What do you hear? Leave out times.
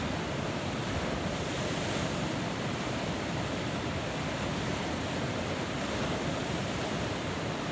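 Steady rush of a large river rapid: whitewater churning and breaking through a standing wave.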